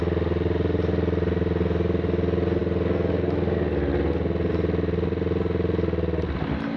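Yamaha YZF R15's single-cylinder four-stroke engine running steadily at low speed or idle. About six and a half seconds in its note changes and a short falling sweep is heard.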